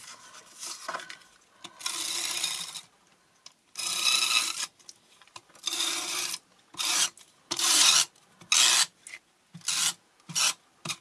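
Adhesive tape runner drawn along the edges of a paper panel, making a series of rasping strokes. The first three strokes last about a second each, and shorter, quicker strokes follow toward the end.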